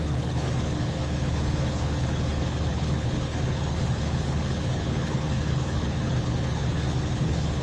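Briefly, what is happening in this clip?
Steady cabin drone of a light high-wing aircraft in flight: the piston engine and propeller's low hum under a constant rush of airflow, heard from inside the cabin.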